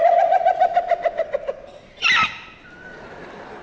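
A person's high, rapidly trilled call, lasting about two seconds and fading out, followed by a short sharp vocal outburst.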